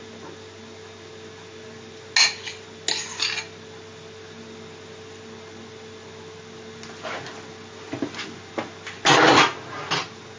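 Crockery and a utensil clinking against a glass bowl and plate as food is dished up: a sharp clink about two seconds in and a short clatter after it, then a run of knocks near the end, the loudest about nine and a half seconds in. A faint steady hum sits underneath.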